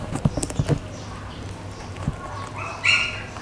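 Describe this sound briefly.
A rabbit biting and crunching raw cauliflower close to the microphone, in clusters of sharp crisp crunches, with birds chirping in the background over a steady low hum.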